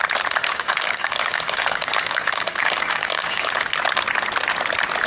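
Applause from a line of people clapping steadily, many hands at once in a dense, continuous patter.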